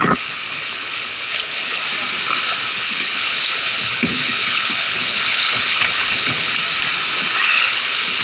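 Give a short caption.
Kayak paddle strokes in shallow floodwater.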